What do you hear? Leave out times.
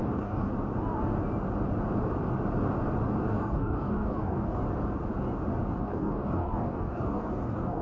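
Steady cabin noise of a Toyota Tacoma pickup at highway speed, heard through a dashcam: a constant low engine hum under tyre and road noise.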